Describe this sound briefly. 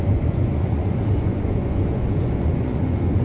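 Steady low rumble of a large passenger ship under way, its engine drone mixed with the rush of the sea, heard from the open deck.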